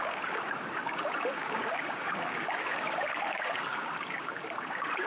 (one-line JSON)
{"title": "The lapping of the waves, White Sea, Russia - The lapping of the waves", "date": "2014-06-11 22:40:00", "description": "The lapping of the waves.\nЛегкий плеск морских волн.", "latitude": "65.33", "longitude": "39.74", "altitude": "16", "timezone": "Europe/Moscow"}